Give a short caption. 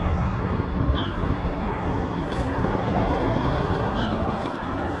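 Road traffic on the bridge overhead.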